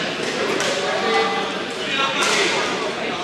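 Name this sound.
badminton racket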